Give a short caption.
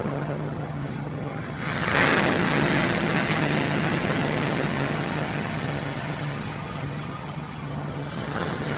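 Waves breaking and washing up a pebble beach.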